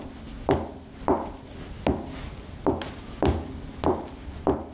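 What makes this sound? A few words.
footsteps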